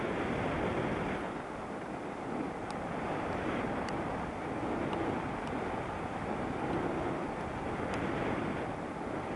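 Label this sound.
wind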